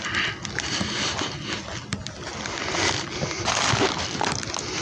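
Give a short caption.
A plastic poly shipping mailer crinkling and rustling as it is carried, with footsteps and phone-handling noise.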